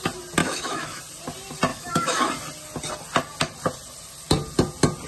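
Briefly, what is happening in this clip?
Metal spoon stirring prawns through a thick, frying onion-and-spice masala in an aluminium pot, scraping the sides and bottom over a soft sizzle.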